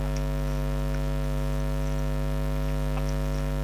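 Steady electrical mains hum, a low buzz with many evenly spaced overtones, with a few faint ticks.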